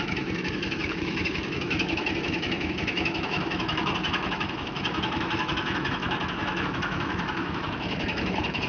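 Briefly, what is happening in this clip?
An engine running steadily and unchanging, with a constant noisy background.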